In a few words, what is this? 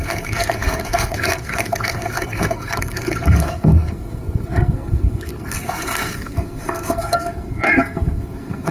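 pouring water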